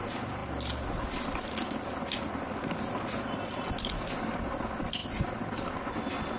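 Close-miked wet chewing of a mouthful of rice, with many short sharp mouth clicks and smacks scattered through.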